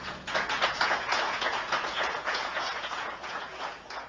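Small audience applauding: a dense patter of hand claps that swells about half a second in and thins out near the end.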